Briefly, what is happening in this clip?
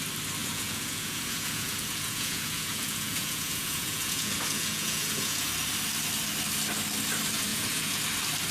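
N-scale model trains running through a fiddle yard: a steady rolling hiss of small wheels on the track over a faint motor hum.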